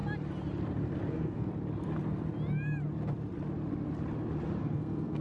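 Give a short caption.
Jet ski (WaveRunner) engine idling with a steady, even hum; no revving.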